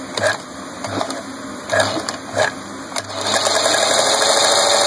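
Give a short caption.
Singer 221 Featherweight sewing machine stitching with a darning foot, running steadily in two spells.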